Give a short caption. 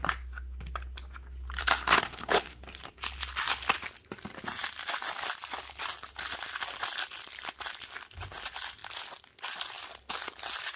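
Plastic candy-egg packaging being handled and unwrapped: sharp crinkling and tearing of plastic wrappers and foil, in clusters of crackles.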